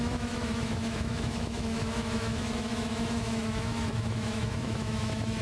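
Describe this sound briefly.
Hubsan quadcopter drone's motors and propellers whining steadily.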